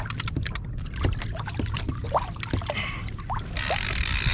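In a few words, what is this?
kayak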